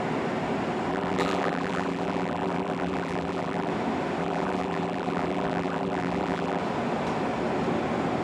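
A VRE commuter train standing at the station platform gives off a steady, loud running noise. There is a faint click about one and a half seconds in.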